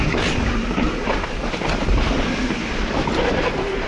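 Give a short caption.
Wind buffeting the microphone while a mountain bike runs down a dirt singletrack, with tyre noise and the bike rattling over the ground.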